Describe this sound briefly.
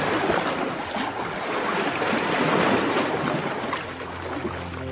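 Ocean waves washing.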